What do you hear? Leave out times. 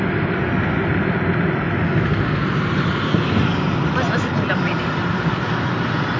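Steady road and engine noise of a moving car, heard inside its cabin.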